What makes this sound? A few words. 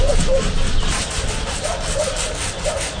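paint roller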